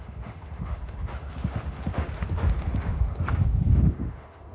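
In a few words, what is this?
horse hooves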